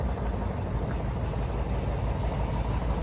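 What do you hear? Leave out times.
Cummins ISX inline-six diesel in a Kenworth T660 semi tractor idling steadily.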